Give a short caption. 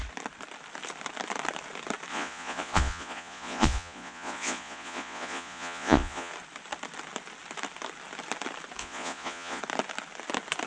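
Small axe chopping little logs into kindling on a wooden block.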